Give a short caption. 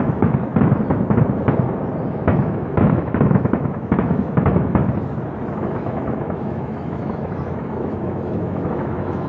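Fireworks display, aerial shells bursting: a long run of sharp bangs in quick clusters over a steady background noise.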